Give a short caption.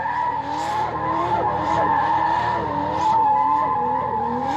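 Drift car sliding around a cone course, its tyres screeching steadily while the engine revs climb and drop over and over as the driver works the throttle through the slide.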